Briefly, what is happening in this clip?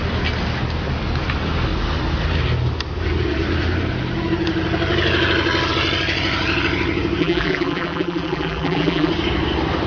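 LiAZ-677M city bus with its V8 petrol engine running steadily.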